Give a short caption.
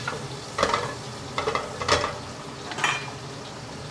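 Diced salted fish frying in oil in a pot, a steady sizzle.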